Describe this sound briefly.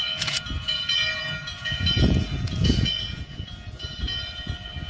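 Steam whistle of an 0-6-0 steam locomotive, a chord of several steady tones sounding in repeated long blasts.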